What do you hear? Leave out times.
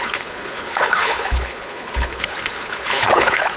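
A hooked carp splashing and thrashing at the surface beside a boat in several short bursts, with a couple of dull low thumps.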